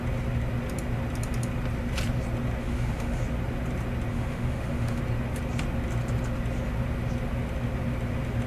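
Light, irregular clicks of typing on a computer keyboard, over a steady low hum.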